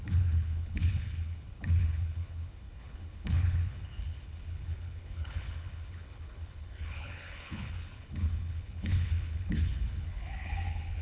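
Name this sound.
basketball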